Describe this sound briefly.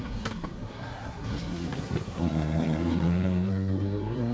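Rally car engines revving hard as the cars take a tight chicane one after another and accelerate away.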